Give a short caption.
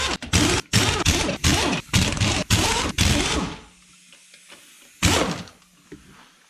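Clunks, knocks and scrapes from hands-on work on a Ram 2500's front wheel, whose wheel bearing is worn out and lets the wheel rock loose.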